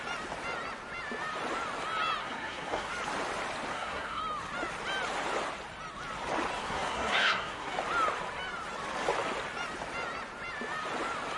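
A flock of gulls calling: many short, arched cries, overlapping and repeating, over a steady wash of surf. One louder cry comes about two-thirds of the way through.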